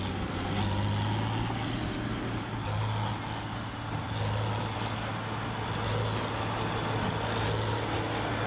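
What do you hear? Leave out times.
Tractor engine running steadily with a low, even hum.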